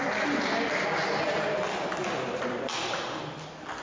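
A table tennis rally: a celluloid ball is struck by the bats and bounces on the table, making sharp clicks. Voices talking in the hall sound underneath.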